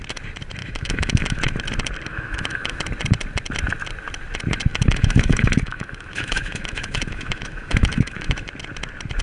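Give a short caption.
Fat bike riding fast down a rough, stony trail: continuous rattling and clattering from the bike, tyres crunching over loose gravel, and heavy thumps as the wheels hit rocks and bumps, with two rougher spells of hard jolts.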